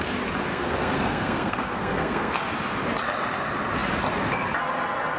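Ice hockey arena din during play: a steady wash of skates on ice and crowd noise, with a few sharp clacks of sticks and puck scattered through it.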